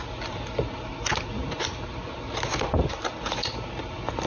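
Thick pages of a scrapbook paper pad being turned and handled: a handful of scattered rustles and flaps, the loudest about three seconds in.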